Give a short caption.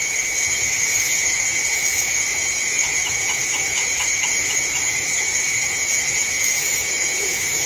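Dense evening chorus of insects such as crickets, a steady high-pitched shrilling.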